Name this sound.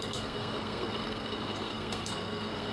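computer mouse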